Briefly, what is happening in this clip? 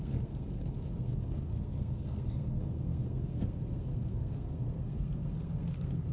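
Steady road noise of a car heard from inside the cabin: engine hum and tyres on a wet freeway, with a few light clicks here and there.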